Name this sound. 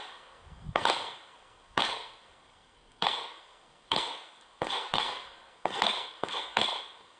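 pistol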